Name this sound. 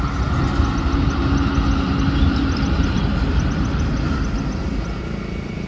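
engine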